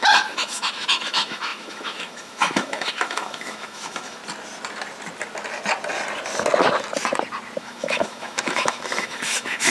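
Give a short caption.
Pug panting.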